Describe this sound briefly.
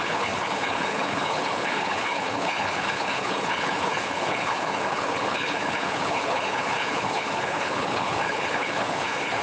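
Loud, steady mechanical running noise with a rattling clatter, unbroken throughout.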